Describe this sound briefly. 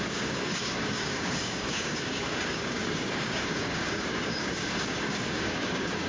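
Freight train of railway tank cars rolling past at speed: a steady rumble of steel wheels with continual clickety-clack over the rail joints.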